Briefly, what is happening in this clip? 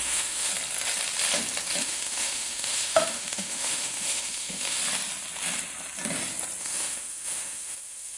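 Torn cabbage leaves with chili stir-frying in a hot oiled pan: steady crackling sizzle with the rustle and scrape of a spatula turning the leaves.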